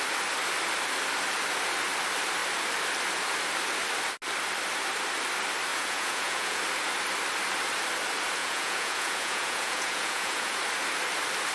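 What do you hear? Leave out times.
Steady heavy rain pouring off a roof's edge, a dense even hiss.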